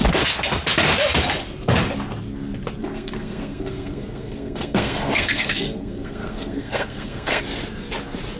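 A burst of crashing and breaking, several loud impacts in quick succession over about two seconds, as in a violent struggle. It gives way to a low, steady drone.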